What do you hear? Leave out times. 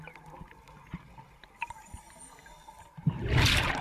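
A scuba diver breathing underwater through a regulator.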